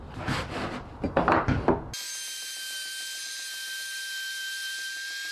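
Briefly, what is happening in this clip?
Woodworking sounds.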